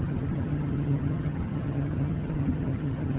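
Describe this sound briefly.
A car being driven at a steady pace: low engine drone with a constant hum and tyre and road rumble, even in level with no revving up or down.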